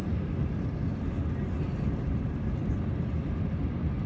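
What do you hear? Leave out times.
Airbus A320 jet engines at takeoff thrust heard from inside the cabin.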